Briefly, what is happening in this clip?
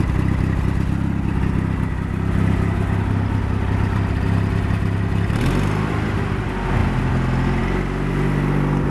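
Craftsman GT6000 garden tractor V-twin engines running steadily.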